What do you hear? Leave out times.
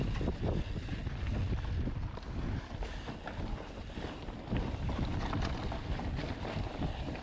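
Wind buffeting the microphone during a mountain bike descent on a dirt forest trail, with a constant rumble and frequent knocks and rattles from the tyres and bike over the rough ground.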